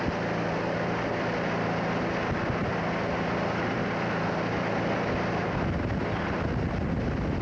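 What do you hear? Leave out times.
A motorboat's engine running steadily with wind rushing over the microphone.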